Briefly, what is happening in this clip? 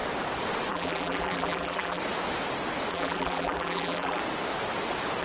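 Water pouring down a wide waterfall over a sloped wall and rushing across the shallow floor below: a steady, even rush.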